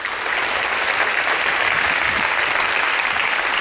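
Audience applauding, a dense steady patter of many hands clapping that swells in over the first half second.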